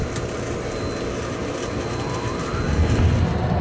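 Pentair MasterTemp 250 gas pool heater's exhaust fan starting up with a short rising whine a little past halfway, then running louder over the steady hum of the pool pump. Only the fan is heard and no burner ignition comes on top of it: this is the heater's no-heat fault, which the owner puts down to a safety switch or sensor that will not let the gas burner light.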